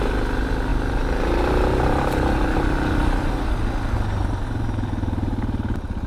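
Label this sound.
motorcycle engine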